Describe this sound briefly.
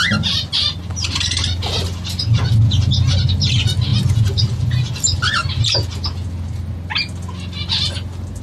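Budgerigars and lineolated parakeets chirping and twittering in short, scattered calls, over a steady low hum.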